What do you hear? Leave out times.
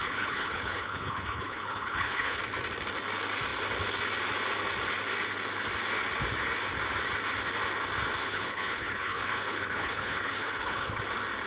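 Hurricane wind blowing hard and steadily.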